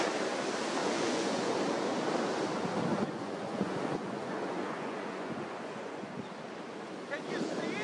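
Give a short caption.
Ocean surf breaking on a sandy beach, a steady wash that swells louder with each breaking wave. Wind is buffeting the microphone.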